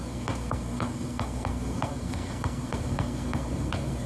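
Stylus tip tapping and clicking on a tablet screen while writing a word by hand: about a dozen sharp, irregular clicks over a faint low hum.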